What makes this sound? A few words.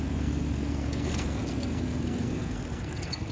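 car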